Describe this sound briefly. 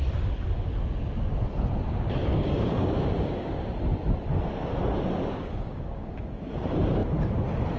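Small surf breaking and washing up onto a sandy beach, swelling and easing with each wave, with wind buffeting the microphone.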